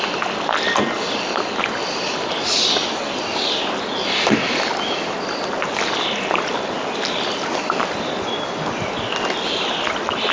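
Small waves lapping and splashing against a moored boat in shallow lake water, with scattered little clicks and splashes. Birds call now and then in the background.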